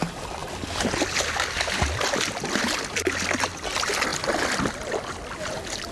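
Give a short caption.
A hooked small white seabass thrashing at the surface beside a kayak, throwing up a run of splashes that ends with one loudest splash, over a low steady hum.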